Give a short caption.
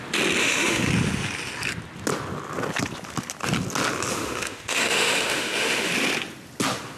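Aggressive inline skates rolling and grinding, with sharp clacks and knocks from landings and rail contact.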